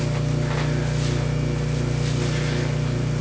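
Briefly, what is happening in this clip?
Steady low hum with a faint, even pulsing in it, and a few soft clicks scattered through.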